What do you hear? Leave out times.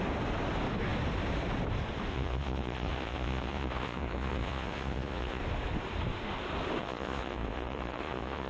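Rushing whitewater splashing around a kayak on a fast river, a loud, steady churn with wind buffeting the microphone.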